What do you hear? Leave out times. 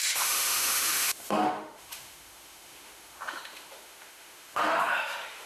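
Kitchen handling sounds.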